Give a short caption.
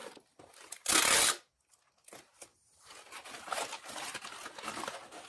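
Stiff brown desiccant paper crinkling and rustling as it is folded around a part, with adhesive tape pulled off the roll in several short, loud rips.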